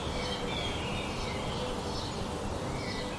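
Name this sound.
bird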